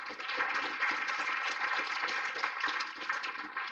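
Audience clapping, starting suddenly at the close of a talk and carrying on steadily.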